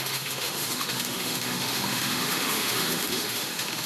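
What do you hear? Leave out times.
A steady rushing hiss, much like running water.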